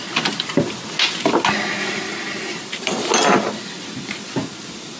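A few small clicks and knocks of handling on a workbench, with a brief rustle or scrape about three seconds in, against quiet room tone.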